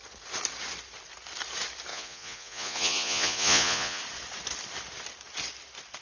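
Gloved hands scraping and digging through dry leaf litter and loose soil to dig out a wild ginseng root: crackling and rustling with many small clicks, loudest about three seconds in.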